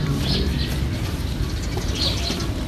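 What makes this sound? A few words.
bird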